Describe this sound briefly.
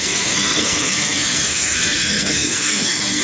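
Fiber laser cutting head cutting holes in 3 mm mild steel plate: a steady, high hiss of the assist-gas jet and the cut.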